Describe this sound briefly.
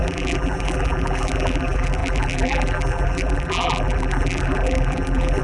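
Steady low background rumble with faint, distant voices.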